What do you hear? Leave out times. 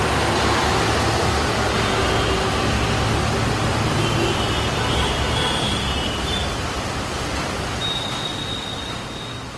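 Road traffic on a rain-wet road: a steady hiss of tyres and engines.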